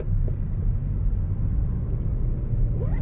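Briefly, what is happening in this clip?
Steady low rumble of road and engine noise inside a moving car's cabin.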